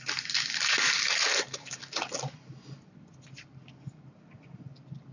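A trading card pack wrapper crinkling and tearing open for about two and a half seconds, loudest about a second in, followed by a few faint light clicks as the cards are handled.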